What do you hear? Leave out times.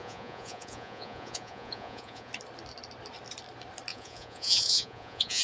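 Close mouth sounds of a man chewing a habanero meat stick: faint wet clicks.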